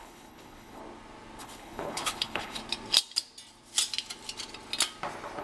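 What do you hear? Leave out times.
Thin titanium windscreen sheet and its wire legs handled against a Kovea Spider canister stove.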